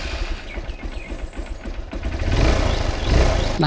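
Motorcycle engine running at idle, with a steady low rumble that grows louder about halfway through.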